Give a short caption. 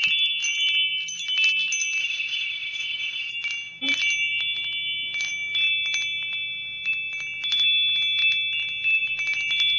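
Wind chimes ringing faintly: many light strikes whose high tones ring on and overlap.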